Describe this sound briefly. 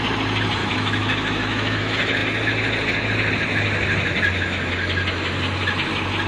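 Tractor diesel engine running steadily, belt-driving a stationary wheat thresher. The thresher's drum and fan add a steady rushing noise over the engine's low hum as wheat sheaves are fed through.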